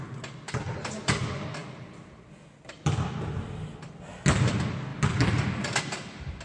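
Irregular thuds echoing in a large gym hall, about one to two a second, loudest past the middle.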